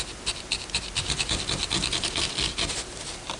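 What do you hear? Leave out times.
Felting needle stabbing repeatedly through a ball of wool into a foam pad.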